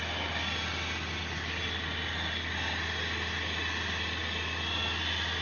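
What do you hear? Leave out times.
JCB electric rotary polisher with a foam pad running against car paint: a steady motor whine over a low hum, its pitch wavering slightly as the pad is worked across the panel.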